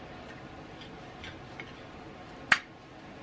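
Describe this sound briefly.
Scattered light ticks over a faint steady background.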